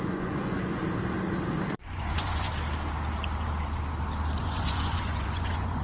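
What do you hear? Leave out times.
Calm sea water lapping gently at the shore, over a steady low hum.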